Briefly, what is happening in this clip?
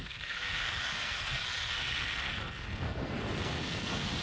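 Skis carving turns down a freshly groomed piste, the edges hissing on the snow while wind rushes over the action camera's microphone.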